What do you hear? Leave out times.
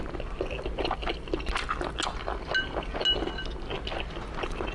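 Close, small handling sounds of cooked conch being worked out of its shell and peeled by hand: scattered sharp clicks of a chopstick and fingers against the shell, with soft wet squishing of the meat.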